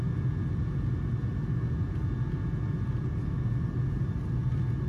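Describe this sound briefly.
Steady rumble of a Boeing 757-200's jet engines and rushing air heard inside the passenger cabin, deep and even, with a faint steady whine above it.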